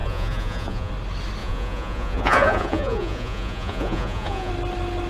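Tow truck engine idling with a steady low hum. About two and a half seconds in comes a single sharp metallic clank, its ringing sliding down in pitch, and near the end a steady two-note whine sets in.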